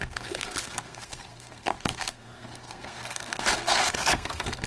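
Plastic shrink-wrap film crinkling and tearing as it is slit and pulled off a cardboard trading-card box, with a couple of sharp clicks about two seconds in and a louder burst of crinkling a little later.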